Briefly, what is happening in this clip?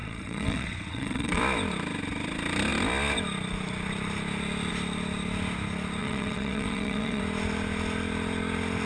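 Motocross bike engine heard onboard while riding.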